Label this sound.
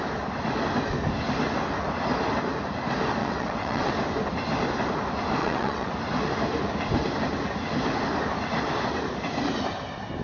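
train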